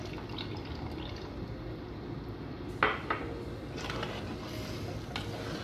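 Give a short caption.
A spoon scraping and stirring thick masala in a clay pot as tamarind juice is tipped in from a small bowl.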